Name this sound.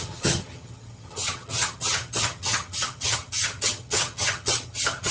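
spray bottle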